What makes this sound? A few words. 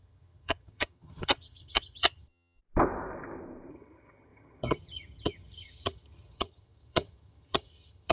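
mallet and chisel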